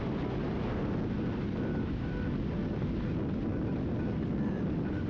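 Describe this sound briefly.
Wind rushing over the microphone of a moving motorcycle, with the engine running steadily beneath it.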